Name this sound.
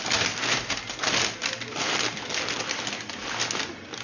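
paper packaging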